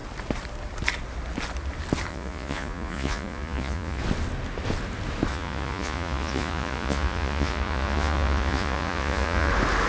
Olsztyn, Polska - Zatorze - sound walk
Sound walk. Winter. Snow is already melted. Microphones hidden in clothing.